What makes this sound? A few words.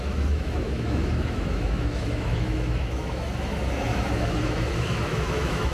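rumble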